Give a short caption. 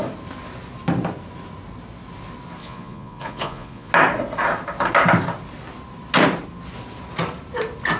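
Air hoses, metal couplings and a gauged regulator from a hose inflation kit being handled on a wooden table: irregular clicks, clacks and knocks, with brief rattling clusters as fittings are worked.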